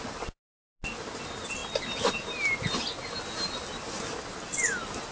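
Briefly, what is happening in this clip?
Wild birds chirping.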